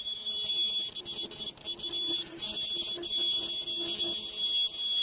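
Ultrasonic lace machine running as it embosses a ribbon strip: a steady high-pitched whine, with a faint pulsing hum beneath it about three times a second.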